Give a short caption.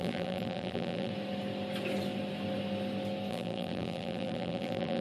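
Światowit M4 impeller washing machine running a wash: its EDA SED-110-4 capacitor-start motor hums steadily while the impeller churns water and clothes. A few brief knocks stand out.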